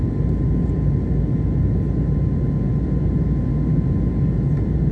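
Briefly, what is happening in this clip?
Steady cabin noise of a jet airliner climbing after takeoff, heard inside the cabin: a low rumble of engines and rushing air with a faint steady whine above it.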